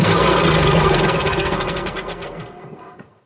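Tractor engine running with an even beat, fading out and stopping shortly before the end.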